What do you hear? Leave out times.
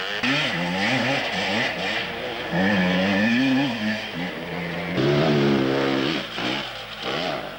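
Enduro motorcycle engines revving hard, their pitch rising and falling again and again, with more than one engine heard at times.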